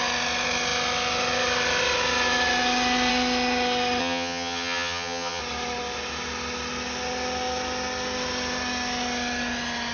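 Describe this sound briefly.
Radio-controlled scale model helicopters flying: a steady high whine of motor and rotors with several pitched tones, sliding in pitch as a model passes.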